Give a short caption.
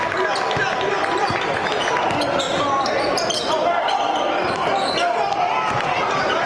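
Live game sound in a gym: a basketball bouncing on the hardwood floor, with overlapping voices of players and spectators.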